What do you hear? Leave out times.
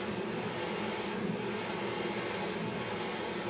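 Handheld butane gas torch burning steadily against a small traditional popcorn machine: a continuous, even hiss with no breaks.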